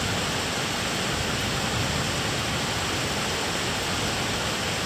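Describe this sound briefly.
Thunder rumbling over steady rain.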